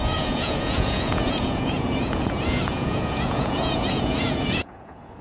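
Brushless electric motor of a Traxxas M41 Widebody Catamaran RC boat running across snow: a high, buzzing whine that wavers up and down in pitch as the throttle is worked, with a sharp tick about two seconds in. The whine cuts off abruptly about four and a half seconds in.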